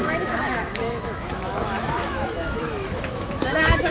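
Spectators at a youth baseball game talking and calling out in the background, with a short sharp click about a second in and a dull thump just before a nearer voice starts near the end.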